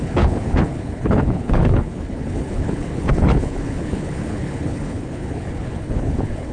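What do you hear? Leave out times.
Storm wind at sea: a constant rush of gale wind and sea.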